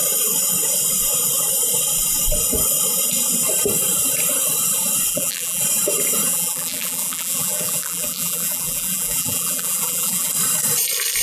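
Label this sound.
water tap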